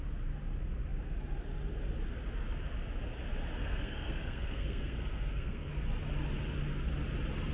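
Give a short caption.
Steady city road traffic on a rain-wet street.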